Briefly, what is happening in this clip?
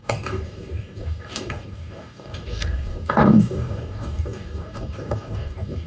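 Small clicks and scrapes of a screwdriver and rubber valve stem seals being worked onto the valve guides in an aluminium cylinder head.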